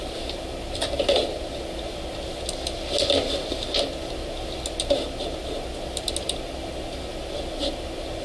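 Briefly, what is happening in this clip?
Computer keyboard and mouse in use: a dozen or so scattered keystrokes and clicks, some in quick clusters with pauses between, over a faint steady hum.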